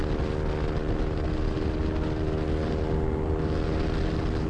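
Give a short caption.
Yamaha NMAX scooter's single-cylinder engine, bored to 195cc, running at steady cruising revs with wind rushing over the microphone.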